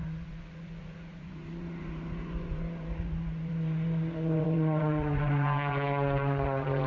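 Light propeller aircraft flying past overhead. Its engine and propeller drone grows louder from about halfway through and falls in pitch near the end as the plane passes.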